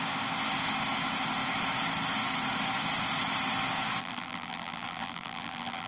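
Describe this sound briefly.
Two John Deere T560 combine harvesters and a tractor running together while the combines unload grain into a trailer, giving a steady machinery drone with a constant higher whine.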